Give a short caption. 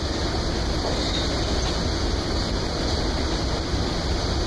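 Freight train's boxcars rolling past: a steady noise of steel wheels running on the rails.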